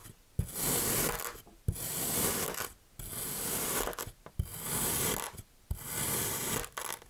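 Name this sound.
kinetic sand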